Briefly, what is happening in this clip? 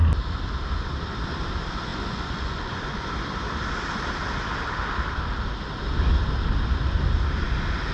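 Heavy surf from a rough sea breaking and washing around rocks: a continuous rush of water with wind rumbling on the microphone.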